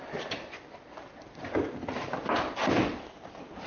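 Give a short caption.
Scattered handling noises: a few sharp knocks and light clicks as the van's plastic front bumper is gripped and pulled at by hand and a cordless drill is set down on the concrete floor.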